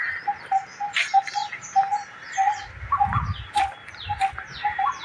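Birds calling: one repeats a short low note about three times a second, while others give quick, falling high chirps. A couple of faint clicks come in between.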